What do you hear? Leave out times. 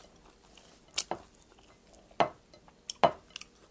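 Close-up eating sounds of a person chewing rice and shrimp.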